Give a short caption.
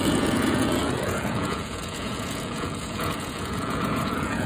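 Air-acetylene torch, fed from an MC tank, burning with a steady rushing noise as it heats a brazed copper refrigerant line joint to free a kinked elbow.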